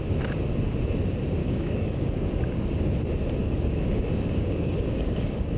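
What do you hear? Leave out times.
Wind buffeting the microphone of a vehicle-mounted GoPro HD Hero on the move. It runs as a steady, heavy rumble.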